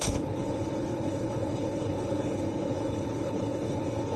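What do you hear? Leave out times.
Steady mechanical hum with a thin constant whine.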